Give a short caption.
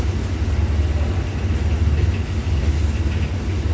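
Steady low hum of the stopped train.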